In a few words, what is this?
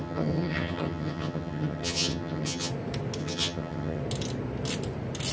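ratchet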